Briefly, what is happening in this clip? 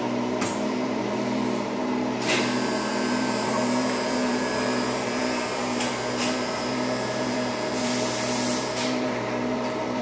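Thermoforming machine running: a steady machine hum with a slow pulse in its low note, broken by two short hisses of air and a few clicks.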